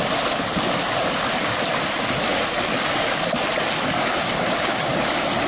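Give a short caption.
Shallow muddy water being churned and splashed steadily by hands and arms.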